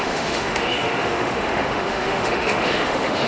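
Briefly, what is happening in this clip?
Steady splashing and churning of pool water as sea otters roll and scrub themselves, with a few short, high chirps scattered through it.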